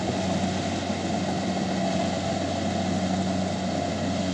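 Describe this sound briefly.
Kubota rice combine harvester's engine running steadily while harvesting, a constant machine hum.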